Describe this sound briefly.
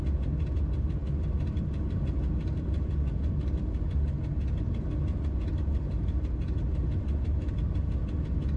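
Steady low rumble inside the cab of an electric freight locomotive running along the main line, with a faint steady whine over it.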